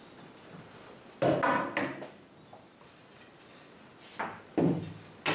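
Chalkboard drawing tools knocking: a large blackboard compass being put down and a long wooden ruler picked up and set against the chalkboard. A quick cluster of clacks about one and a half seconds in, then several more knocks near the end.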